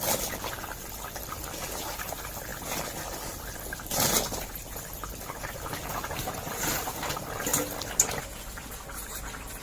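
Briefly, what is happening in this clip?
Fish and vegetable curry bubbling in an iron karahi over a wood fire, with a few sharp clicks along the way.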